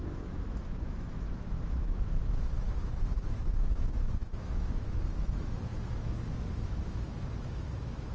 Chemin de Ceinture du Lac Inférieur, Paris, France - (362) Soundscape of Bois de Boulonge
Recording near the water - ducks, dogs, people running.
ORTF recording made with Sony D100